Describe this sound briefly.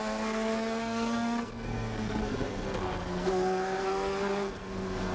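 1982 Mazda RX-7's rotary engine at racing speed, heard from inside the cockpit: its note climbs under hard acceleration and falls away under braking, over and over, with sudden drops in pitch at the gear changes.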